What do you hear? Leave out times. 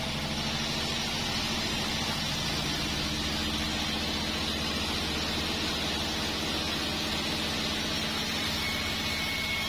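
A band sawmill runs steadily while its blade rips lengthwise through a joar wood log, cutting it into beams.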